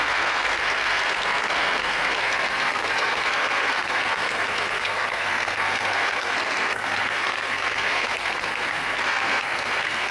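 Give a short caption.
Theatre audience applauding, a dense, steady clapping that holds at one level throughout.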